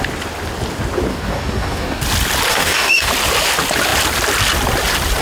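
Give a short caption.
Wind buffeting the microphone on a boat at sea, with choppy water splashing against the hull.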